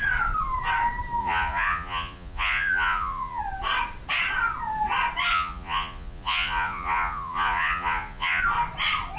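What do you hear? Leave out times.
Recording of several dogs barking and yipping, played back through a speaker: a dense run of short, high calls with bending pitch and only brief gaps.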